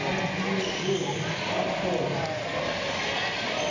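Several voices of coaches and spectators calling out over one another, with a few knocks mixed in.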